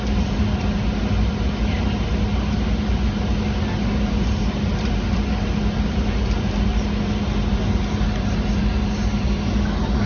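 Steady jet airliner cabin noise inside a Southwest Airlines Boeing 737 on its descent: a low rumble of engines and rushing air with a constant hum.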